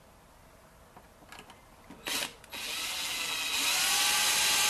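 Cordless drill starting up about two and a half seconds in, after a short knock, its motor whine rising and then running steady as the bit drills into the car's steel body panel.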